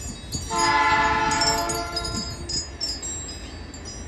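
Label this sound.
train horn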